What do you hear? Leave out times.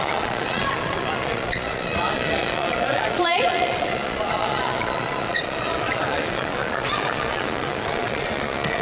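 Crowd noise in a badminton arena, with calls from the stands and a few sharp shuttlecock hits during a men's doubles rally.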